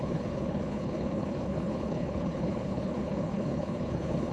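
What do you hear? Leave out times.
Caterpillar C13 ACERT inline-six diesel engine of a NABI 40-SFW transit bus, heard from inside the bus, running steadily.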